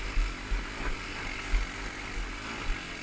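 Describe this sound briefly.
ATV engine running as the quad rides up a rough, rutted dirt trail.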